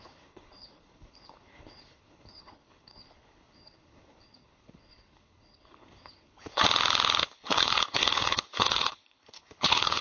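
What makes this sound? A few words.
airsoft rifle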